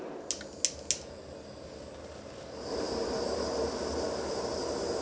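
A plastic spatula clicks against a porcelain dish of sulfur powder three times in the first second or so. About three seconds in, a steady hiss starts: a gas torch flame playing on the sulfur, which is melting and burning.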